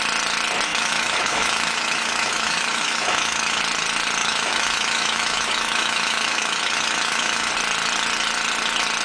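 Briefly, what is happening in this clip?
Model 90-degree V-twin spark-ignition engine, fired by two separate ignition systems, running steadily with a fast, even mechanical chatter.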